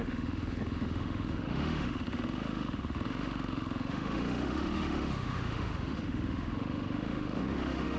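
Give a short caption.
A vehicle engine running steadily while driven over rough ground, with some clatter.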